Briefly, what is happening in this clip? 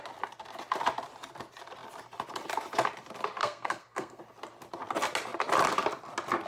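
A cardboard Funko Pop box being opened by hand: irregular crinkles, taps and rustles of card and thin plastic.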